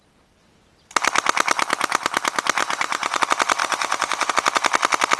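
An M11/9 submachine gun with a Max-31 carbine-length upper firing 9mm on full auto. It fires one long, rapid, continuous burst that starts about half a second in and is still going at the end.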